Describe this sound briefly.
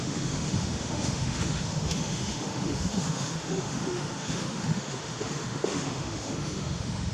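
Steady outdoor background noise: a low rumble with a haze of wind, broken only by a few faint small clicks.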